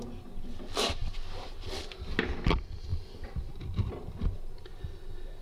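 Handling noise: several short scrapes and knocks, loudest about a half to two and a half seconds in, over a low rumble.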